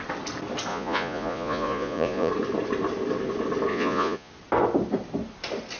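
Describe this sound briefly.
A pot of diced potatoes and carrots bubbling at a simmer, with a wooden spatula stirring through it. After a sudden break, a few sharp clinks and rattles as a glass spice jar is handled over the pot.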